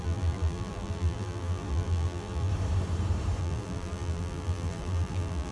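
Steady low hum under an even hiss, with no distinct events: continuous background machine or room noise.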